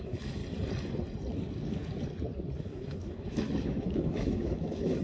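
Low, steady rumble of a small boat on open water, mixed with wind buffeting the microphone.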